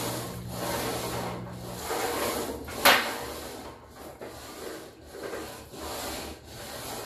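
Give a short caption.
Smith machine bar carriage sliding up and down its steel guide rods as it is worked by hand, a rubbing scrape in repeated strokes.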